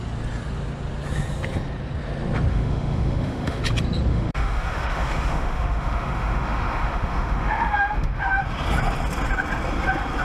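Outdoor traffic noise with wind rumble on the microphone, then an abrupt cut about four and a half seconds in to the inside of a car on a wet highway: steady tyre hiss from the wet road under the engine and road drone, with a few short squeaks near the end.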